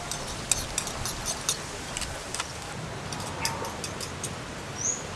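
Scallops in their shells crackling on a grill, giving scattered sharp, irregular ticks over a steady low background. A short rising chirp comes about four and a half seconds in.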